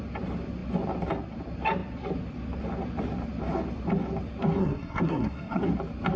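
Hand screwdriver driving slotted screws into the metal lid-support and hinge hardware of a wooden secretary: irregular small clicks and scrapes of the blade turning in the screw head, busier in the second half, over a steady low hum.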